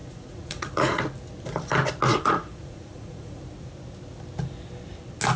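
Sticky slime being pulled and peeled off fingers and hands, giving short wet sticky smacks and crackles: a couple about half a second in, a louder cluster of three between two and three seconds, and one more near the end.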